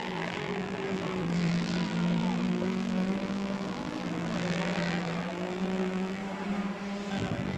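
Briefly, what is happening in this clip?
Several Turismo Carretera Bonaerense stock cars racing through a bend, their engines rising and falling in pitch as they come off and back on the throttle, with tyres squealing at times.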